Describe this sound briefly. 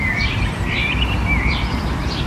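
Small wild birds chirping and calling, many short repeated notes with a few quick sliding calls, over a steady outdoor background hiss.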